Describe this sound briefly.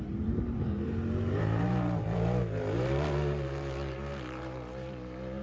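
Off-road race vehicle's engine revving hard, its pitch swinging up and down under throttle.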